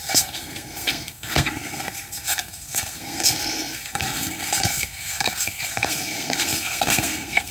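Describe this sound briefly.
Magic: The Gathering trading cards being handled and flipped, with scattered soft clicks and slides of card against card.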